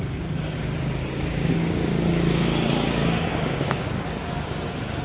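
A motor vehicle passing on the street. Its engine hum swells to a peak about one and a half to two and a half seconds in, then fades back into steady outdoor background noise.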